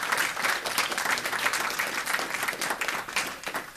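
Audience applauding, with many hands clapping at once; the applause dies away near the end.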